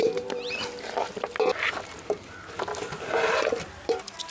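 Raw chicken pieces dropping and slapping into a stainless-steel bowl as they are tipped off a steel plate, with several sharp metal knocks that ring briefly, the loudest right at the start.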